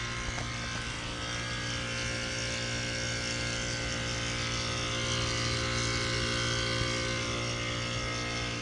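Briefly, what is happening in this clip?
A 1990 York Stellar Series heat pump's outdoor unit running steadily.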